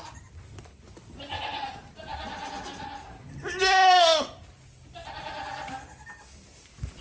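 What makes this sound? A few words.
goat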